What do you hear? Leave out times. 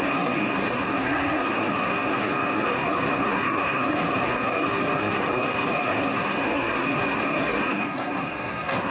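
A rotary phase converter hums steadily while steel tool holders click and clink into a lathe's quick-change toolpost.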